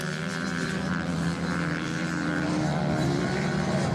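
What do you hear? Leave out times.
Several off-road motorcycles racing at once, their engines revving up and easing off in turn as they go round the course, the pitches overlapping and shifting.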